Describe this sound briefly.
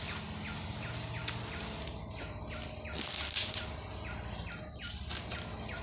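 Steady, high-pitched insect chorus with scattered sharp knocks and rustles.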